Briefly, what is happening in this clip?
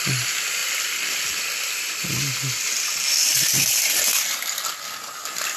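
Motorized Thomas & Friends toy train engines running on plastic track, a steady hissing whir with soft knocks.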